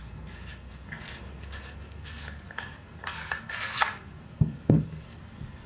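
The barrel of a Tippmann TiPX paintball pistol being unscrewed by hand, its threads giving a series of short, repeated scraping rasps. About four and a half seconds in come two sharp knocks on the table, the loudest sounds here.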